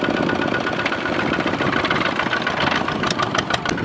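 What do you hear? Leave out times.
Single-cylinder diesel engine of a two-wheel walking tractor running hard under load, with a rapid, even beat as it hauls a loaded trailer through mud.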